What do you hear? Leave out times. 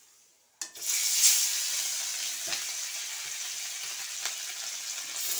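Fish steaks frying in hot oil in a stainless-steel kadai.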